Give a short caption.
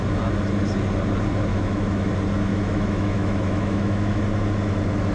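Diamond DA40 light aircraft's piston engine and propeller droning steadily, heard inside the cabin on final approach.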